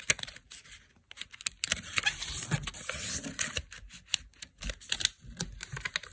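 Sheet of origami colour paper being folded by hand, edges brought in to the centre line and creased down: crisp paper rustling and scratching with many small sharp clicks, busiest from about one and a half seconds in.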